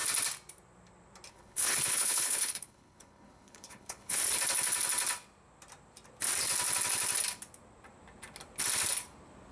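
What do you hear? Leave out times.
Impact wrench hammering through an 80 ft-lb torque stick, tightening wheel lug nuts.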